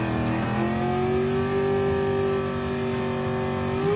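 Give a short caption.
A red Ford Mustang's engine held at high revs during a burnout, its rear tyres spinning and smoking.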